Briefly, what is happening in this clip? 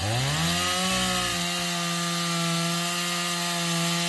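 Two-stroke chainsaw cutting up a felled log.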